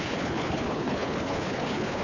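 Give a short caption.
Freefall wind rushing over the camera's microphone in a skydive, a loud steady roar of air.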